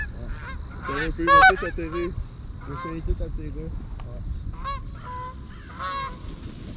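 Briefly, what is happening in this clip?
Canada geese honking.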